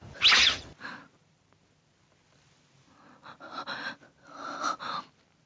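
A woman breathing fast and hard in panic. A sharp, loud gasp comes in the first second, then a run of quick, shaky breaths from about three seconds in.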